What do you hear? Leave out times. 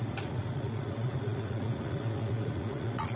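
Steady low hum of commercial kitchen equipment, with scattered short clinks of a metal spatula against a plate and wok.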